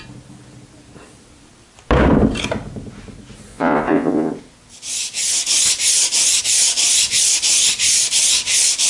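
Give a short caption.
Sandpaper worked by hand over hardened auto body filler on a cast-iron lathe bed: fast, rhythmic back-and-forth rasping strokes in three runs with short pauses.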